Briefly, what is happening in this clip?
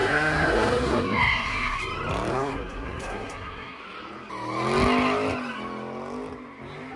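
A car's engine revving hard, rising and falling in pitch several times, with tires squealing as it spins donuts.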